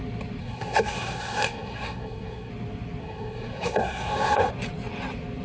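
Chef's knife slicing carrot into thin sticks on a cutting board: a soft cut about half a second in, then two sharp knocks of the blade hitting the board about half a second apart, near three and a half seconds in.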